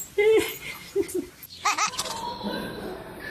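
A few short, high-pitched animal cries, the last ones wavering in pitch.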